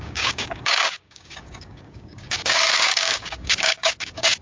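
Hand ratchet clicking while undoing the timing-cover bolts of a 948cc A-Series engine. A fast run of clicking comes first, then slower, evenly spaced clicks about five a second with a slight metallic ring. A few sharp clicks of tool on metal come near the start.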